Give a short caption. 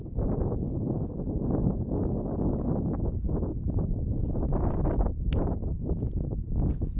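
Wind rumbling and buffeting on the microphone, with the irregular thuds of someone walking along a path of stepping stones and grass.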